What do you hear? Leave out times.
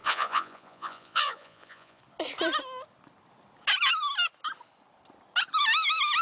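Siberian husky puppy's play vocalizing.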